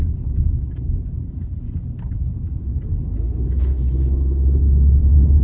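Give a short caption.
Low, steady rumble of a car's engine and tyres inside the cabin.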